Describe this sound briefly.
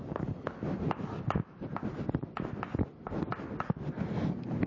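Chalk writing on a blackboard: a continuous run of quick scratching and tapping strokes, with a few short pauses.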